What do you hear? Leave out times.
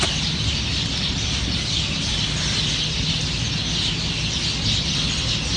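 Steady outdoor background noise: a low rumble under a constant high hiss, with no distinct events.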